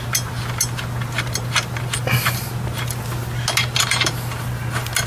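Light, irregular metallic clicks and clinks of a bolt with its stainless steel washers and spacers being handled and lined up at the crash-bar bracket, ready to be started by hand, with a cluster of clicks about three and a half seconds in and again near the end. A steady low hum runs underneath.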